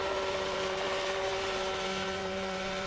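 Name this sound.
helicopter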